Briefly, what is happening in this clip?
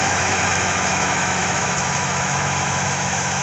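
Large John Deere tractor's diesel engine running under load as it pulls a disc cultivator through the field, with the steady rush of the working implement.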